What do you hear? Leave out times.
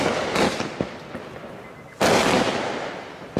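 A 500-gram consumer fireworks cake firing its shots.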